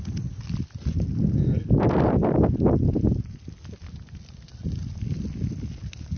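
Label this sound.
voices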